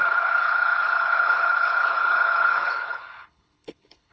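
Model Vectron locomotive's sound decoder playing its air-compressor sound through the model's small onboard speaker: a steady hum with a held high tone, winding down and stopping a little after two and a half seconds in. A couple of short knocks follow near the end.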